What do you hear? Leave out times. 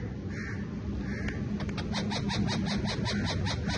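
Indian ringneck parakeets calling.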